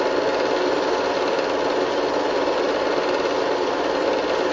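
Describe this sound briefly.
Film projector running: a steady, fast, even whirring clatter.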